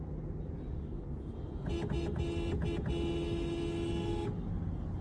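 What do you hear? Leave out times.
Car horn honked from inside a moving car.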